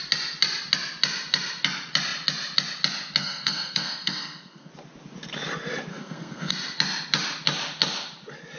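Hammer striking a metal rod set in a crankshaft's pilot-bearing bore packed with bread, sharp ringing metallic blows about three a second. The blows stop about halfway through and resume for a few strikes near the end. The bread is being driven in to force the pilot bearing out.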